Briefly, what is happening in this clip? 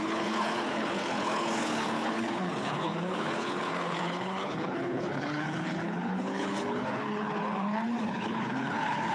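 Several drift cars' engines revving up and down over one another, pitch climbing and dropping repeatedly, with tyre squeal from cars sliding sideways.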